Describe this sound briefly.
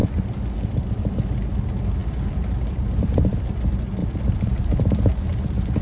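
Road noise heard inside a car driving on a wet road: a steady low rumble with many small, irregular taps.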